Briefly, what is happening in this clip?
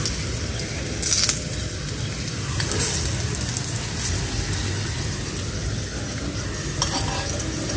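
Pieces of bread frying in a stainless steel frying pan, sizzling steadily.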